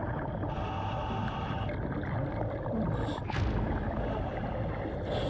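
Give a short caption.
Muffled underwater sound of a scuba diver descending, with a steady low rumble.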